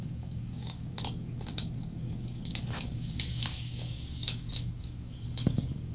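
Skunks crunching and chewing dry kibble, a quick irregular run of small crunches. A single sharp knock about five and a half seconds in.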